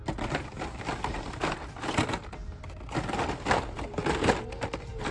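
Hot Wheels plastic blister-card packages clacking and rattling on metal peg hooks as they are flipped through by hand: a run of quick, irregular clicks.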